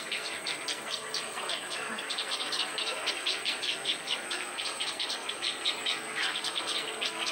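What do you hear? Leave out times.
Forest ambience.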